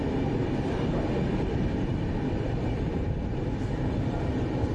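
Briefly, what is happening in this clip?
Passenger train of the Gitanjali Express moving at low speed, a steady loud rumble of wheels on the rails heard from on board the coach.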